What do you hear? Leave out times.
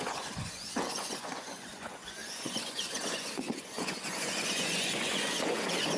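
R/C monster trucks racing on a dirt track, their motors and tyres churning over loose dirt.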